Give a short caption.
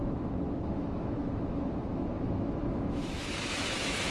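Steady road and engine rumble inside a motorhome cab at motorway speed.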